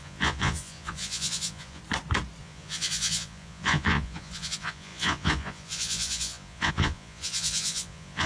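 Foam craft sponge rubbed in circles over cardstock and dabbed on an ink pad: soft scratchy rubbing, broken by pairs of sharp taps about every second and a half.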